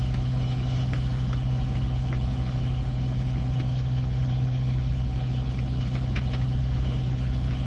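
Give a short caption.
Sailboat's inboard auxiliary engine running steadily under way: a constant low drone with a thin steady tone above it. Short clicks and knocks come and go on top.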